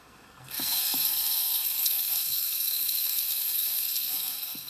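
Small brushed motor driving a plastic toy gearbox through an ESC, starting up about half a second in and running fast with a steady high-pitched whine; the whine dips briefly near four and a half seconds in.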